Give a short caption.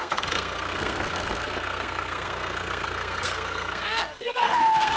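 A steady engine running at an even pace.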